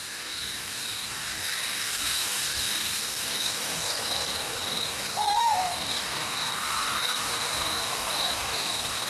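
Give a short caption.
Night ambience fading in from silence: crickets chirping in an even, steady rhythm over a soft hiss.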